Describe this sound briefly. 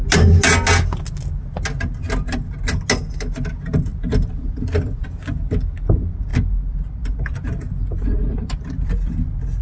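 Metal window frame being pressed and worked onto a Fiat 126 door by hand: scattered light metallic clicks and taps.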